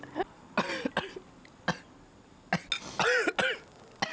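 A person coughing in several short bursts, with throat clearing, from the chilli heat of spicy noodles.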